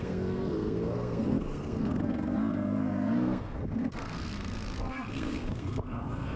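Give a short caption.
Beta 300 RR two-stroke dirt bike engine running under the rider.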